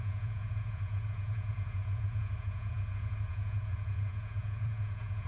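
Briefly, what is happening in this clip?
1994 Ford Bronco's V8 engine running at low revs, heard as a steady exhaust note right beside the tailpipe under the truck.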